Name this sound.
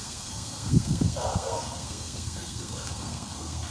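animal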